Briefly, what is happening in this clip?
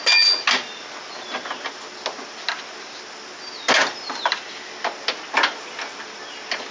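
Scattered metallic clicks, clinks and knocks of a bolt and hand tools being worked into a radiator mounting.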